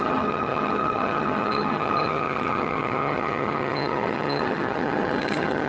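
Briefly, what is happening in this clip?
An emergency vehicle's siren wailing in slow rising and falling sweeps over street noise. The sound jumps abruptly a few times.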